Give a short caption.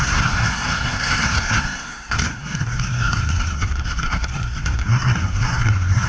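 Radio-controlled model vehicle's motor running and changing pitch as the throttle rises and falls, heard close from a camera mounted on the vehicle as it drives over grass.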